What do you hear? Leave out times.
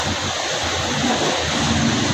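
Steady hiss of background noise.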